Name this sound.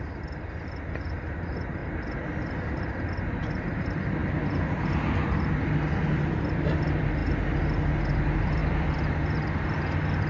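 vehicle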